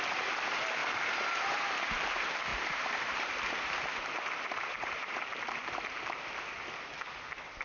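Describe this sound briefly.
Audience applauding.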